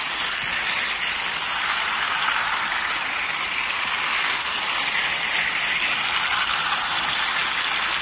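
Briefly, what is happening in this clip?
Several battery-powered Thomas & Friends toy trains running on plastic track, their motors and wheels making a steady whirring rattle that stays even throughout.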